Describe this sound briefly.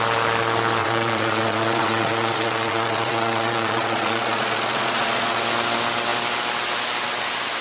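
Autogyro's engine and pusher propeller running in flight, close to an airframe-mounted camera, over a steady rush of airflow.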